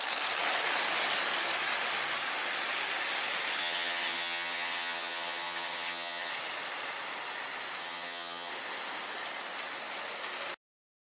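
HO-scale model trains running on track, a steady noise loudest about half a second in as the locomotive passes close, then easing off and cutting off suddenly near the end.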